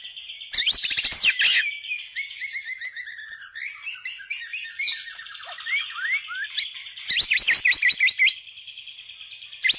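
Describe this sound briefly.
White-rumped shama (murai batu) singing: loud bursts of rapidly repeated rattling notes alternate with varied whistled phrases and slurred glides, over a steady high background buzz.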